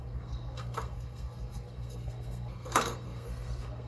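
Soaked rock wool cubes being set into thin plastic cups by a gloved hand: a faint tap about a second in and a sharper plastic click near three seconds, over a steady low hum.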